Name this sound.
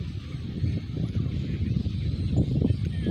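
wind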